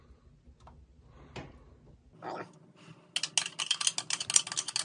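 A utensil scraping and clicking rapidly against a plastic blender cup as thick cottage cheese sauce is worked out of it into a plastic bowl. The clicking starts about three seconds in, after a few faint ticks.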